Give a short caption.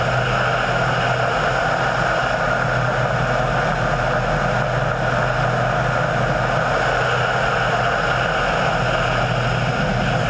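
Radio-controlled model aircraft's piston engine running steadily in flight.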